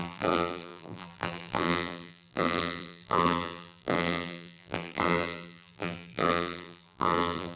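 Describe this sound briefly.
Pickleball rally.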